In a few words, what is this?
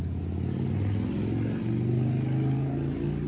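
vehicle engine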